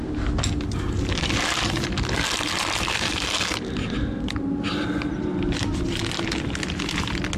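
Clear plastic bag around a new CV driveshaft crinkling as the shaft is handled, in two noisy bursts in the first half, followed by scattered light clicks and rustles.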